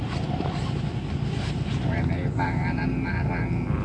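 Car engine idling, heard from inside the cabin as a steady low rumble, with faint voices from about two seconds in.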